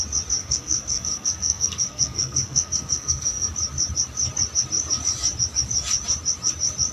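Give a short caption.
Cricket chirping steadily in fast, even pulses, with a few faint clicks.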